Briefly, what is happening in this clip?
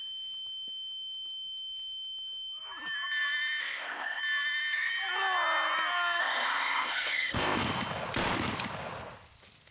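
Agitated voices.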